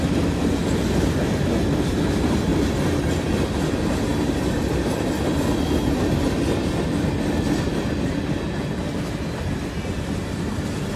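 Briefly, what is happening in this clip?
Covered hopper cars of a freight grain train rolling past, their steel wheels on the rails making a loud, steady rumble.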